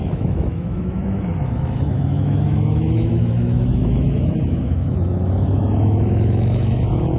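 A stream of motorcycles riding past one after another, their engines rising and falling in pitch as each goes by.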